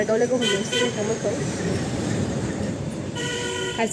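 A vehicle horn honking: two short toots about a second in, then a longer steady toot near the end, with traffic noise between them.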